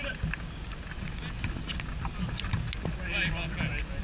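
Football players shouting across an outdoor pitch, with a few sharp knocks, the loudest about three seconds in, over a low rumble of wind on the microphone.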